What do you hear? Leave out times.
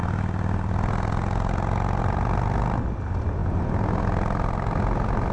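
Harley-Davidson Sportster 1200 Forty-Eight's air-cooled V-twin running steadily while being ridden.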